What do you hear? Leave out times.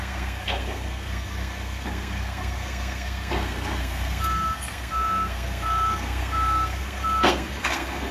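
New Holland B115B backhoe loader's diesel engine running steadily.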